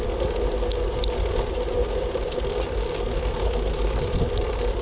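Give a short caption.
Steady rolling hum and light rattle of a wheeled ride moving along a tarmac path, with low wind rumble on the microphone and a few faint clicks.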